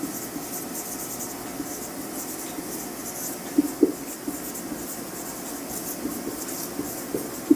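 Whiteboard marker writing on a whiteboard: a faint, steady scratching of the tip across the board. A few short, sharper strokes stand out about three and a half seconds in and again near the end.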